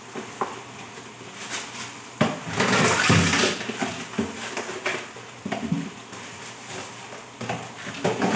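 Dishes and utensils handled at a kitchen sink: scattered clinks and knocks, with a louder, noisier clatter lasting about a second, starting about two and a half seconds in.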